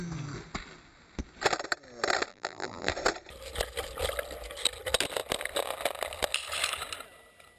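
A mountain-bike crash on rocks: the rider's cry falls in pitch, followed by sharp knocks and clatter. From about three and a half seconds in comes helmet-camera sound of a mountain bike rattling and clattering down a rocky trail, with wind noise. It cuts off suddenly near the end.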